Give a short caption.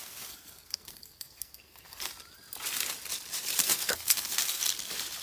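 Dry leaf litter and undergrowth rustling and crackling in two spells of movement through the forest floor, with a short lull between them.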